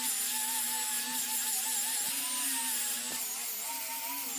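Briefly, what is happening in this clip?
Electric power tools working wood. For the first two-thirds a motor whine wavers up and down in pitch as the load changes; after an abrupt cut comes a steadier, higher whine.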